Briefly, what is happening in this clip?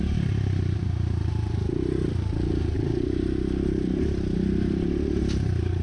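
Suzuki DR200's single-cylinder four-stroke engine running through an FMF Q4 slip-on exhaust while riding a dirt trail. A few knocks and rattles come from the bike over bumps.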